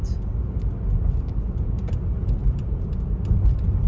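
Steady low rumble of a car driving at road speed, tyre and engine noise heard from inside the cabin.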